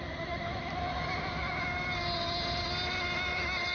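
Nitro glow engine of a radio-controlled racing hydroplane running at speed, a steady high engine note that grows louder toward the end. The tune sounds probably two clicks rich.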